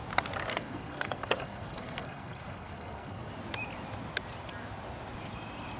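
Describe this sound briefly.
Steady, high-pitched pulsing trill of calling insects, with a few soft knocks and rustles scattered through.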